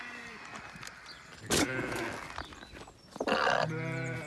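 A sheep bleating: one bleat trails off at the start, and a longer one comes near the end. A single sharp knock falls in between.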